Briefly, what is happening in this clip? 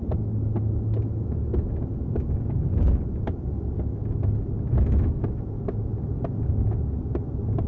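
Steady low rumble and hum of a police patrol car's back-seat cabin, picked up by the in-car camera's microphone.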